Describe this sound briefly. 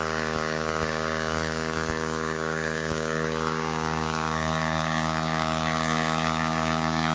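Motorcycle engine running at a steady speed, driving a 3-inch self-priming centrifugal water pump.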